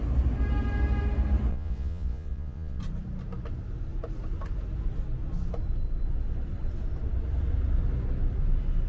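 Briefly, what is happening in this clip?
Steady low rumble of road traffic with buses passing.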